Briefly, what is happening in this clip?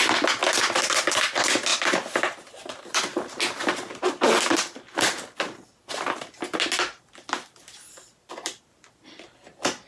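Hands tearing and crumpling the wrapping of a toy surprise.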